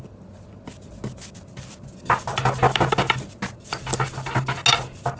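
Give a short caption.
A long thin wooden rolling pin (oklava) rolling over yeast dough on a wooden tabletop, rolling it out thin: stretches of soft rolling rustle broken by many sharp wooden clicks and knocks.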